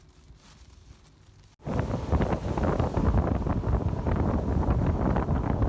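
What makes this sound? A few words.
wind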